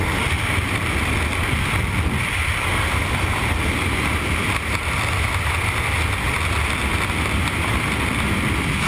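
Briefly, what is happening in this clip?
Loud, steady wind rush buffeting a body-mounted camera's microphone in skydiving freefall.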